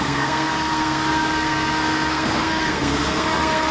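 Truck-mounted Schwing concrete pump's diesel engine running steadily with a steady whine, its pitch dipping slightly a couple of times.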